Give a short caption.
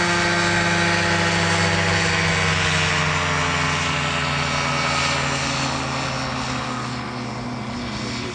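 Dominator gyroplane's engine and pusher propeller running at high power, growing steadily louder as it comes closer.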